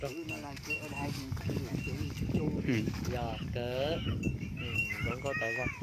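Short pitched calls of farm animals mixed with voices, some rising and falling, over a low rumble of movement.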